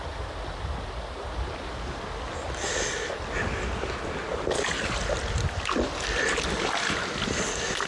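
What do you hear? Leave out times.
A small hooked brown trout splashing at the surface as it is played in and netted, over the steady rush of river water.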